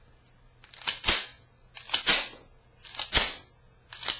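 The slide of a Colt 1903 Pocket Hammerless .32 ACP pistol is racked back and let snap forward four times, about once a second. Each cycle is a quick double metallic clack as a live cartridge is ejected from the magazine to unload the gun.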